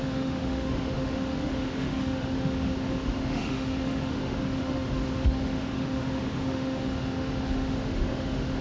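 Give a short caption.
Steady hum of a ventilation fan or air-conditioning unit with a constant low tone.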